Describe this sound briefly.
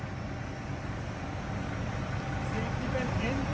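Diesel semi-truck tractor idling steadily.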